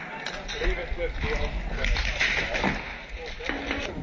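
Indistinct voices over steady rustling movement noise, with a few sharp clicks.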